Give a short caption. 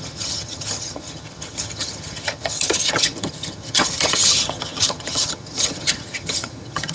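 Paper banknotes being handled by hand: irregular crisp rustles and flicks as bills are counted, pulled out and slid into place, in short clusters with pauses between. A faint steady low hum runs underneath.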